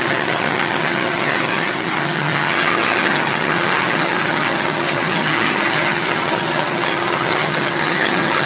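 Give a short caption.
OO gauge model trains running on the layout's track: a steady hum from the locomotive motor with the wheels running along the rails.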